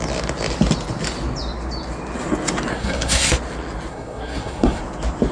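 A few scattered knocks and clicks of handling in the back of a van, the sharpest about three and a half seconds in and another near five seconds, over a low steady rumble.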